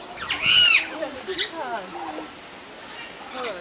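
A bird's loud squawk lasting about half a second near the start, followed by softer, lower calls.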